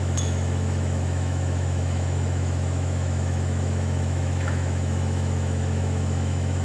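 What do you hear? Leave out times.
An engine idling with a steady, unchanging low hum.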